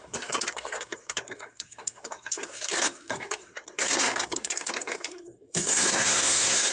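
Light clinks and taps of a handcuff chain and small hard pieces, then near the end a sudden loud crash of a car's window glass breaking, lasting about a second.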